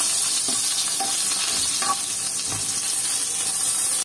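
Eggplant (brinjal) pieces sizzling steadily as they fry in hot oil in a nonstick pan, with a few light touches of a metal spoon as they are turned.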